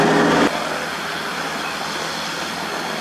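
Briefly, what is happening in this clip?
Steady diesel engine drone from working excavators.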